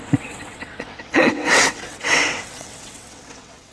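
A man's breathy exhales and sniffs close to the microphone, the tail of a laugh: two or three short puffs of breath in the middle, fading away. Two soft low thumps come right at the start.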